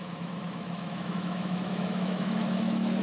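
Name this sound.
engine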